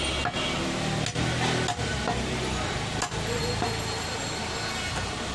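Butcher's cleaver chopping goat meat on a wooden log chopping block: about six sharp chops at uneven intervals, over steady background noise.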